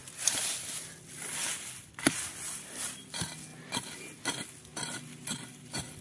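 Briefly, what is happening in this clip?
Digging out a metal detector target by hand: a metal tool scraping and clinking in stony soil.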